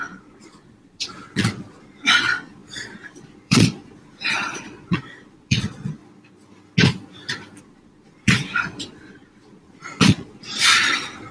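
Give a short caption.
Jump lunges on a foam gym mat.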